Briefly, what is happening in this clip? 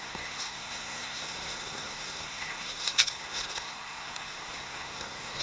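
Motorcycle engine running at low revs at a slow riding pace, with scattered sharp knocks and rattles as the bike jolts over the rough dirt track.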